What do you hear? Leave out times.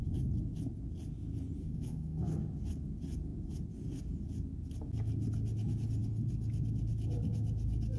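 A green scouring pad scrubbing a red plastic dynamo part over a tub of water: soft, quick rubbing strokes.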